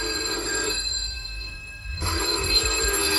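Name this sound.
telephone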